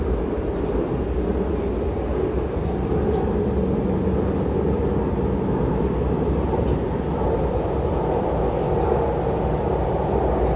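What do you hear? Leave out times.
MTR C-Train metro car running on the line, heard from inside the passenger car: a steady rumble of wheels on rail and running gear.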